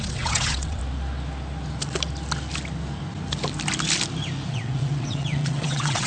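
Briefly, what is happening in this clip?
Hands crumbling dried sand-cement lumps into muddy water: gritty crunching with scattered sharp snaps and crackles, crumbs splashing into the water, and the wet slosh of hands working the mud.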